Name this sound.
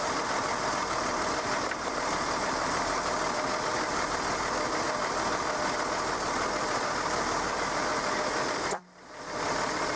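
tractor engine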